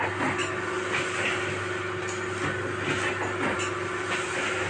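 Paper plate making machine running: its belt-driven motor hums steadily while the die press clanks and clicks as it forms silver-foil paper plates, the knocks coming every second or so.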